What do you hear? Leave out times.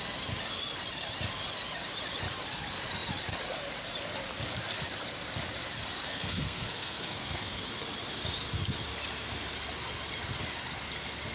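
Shallow stream running over gravel.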